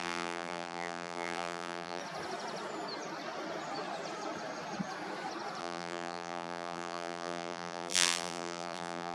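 Steady outdoor background hiss with faint, high, short ticks in the middle. A brief loud rush of noise comes about seven and a half seconds in, and a shorter one near the end.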